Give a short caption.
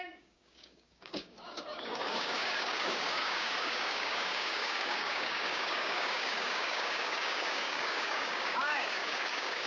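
Studio audience applauding.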